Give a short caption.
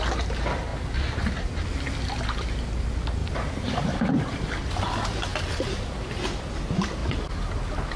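Stream water sloshing and trickling, with scattered rustles, clicks and knocks from branches being handled.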